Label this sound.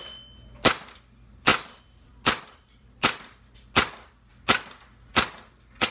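airsoft pistol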